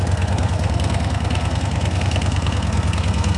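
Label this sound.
motorcycle engine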